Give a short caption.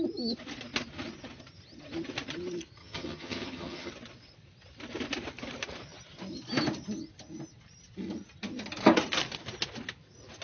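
Kalsira pigeons cooing.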